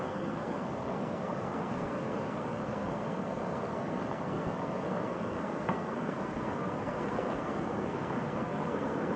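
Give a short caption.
Paramotor engine and propeller running steadily in flight: a continuous drone with a faint hum, heard through a helmet intercom microphone that cuts off the upper frequencies.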